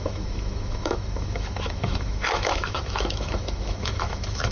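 Painter's tape being pulled off the roll and pressed around a doll wrapped in cling film: a few short crackling rips and crinkles, the loudest pair about two and a half seconds in.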